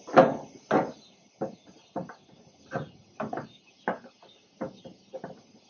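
Knocks and clicks of a metal gas timer valve and its faceplate being fitted by hand into a hole in a grill's sheet-metal control panel: three louder clunks at first, then a string of lighter, irregular clicks about two a second.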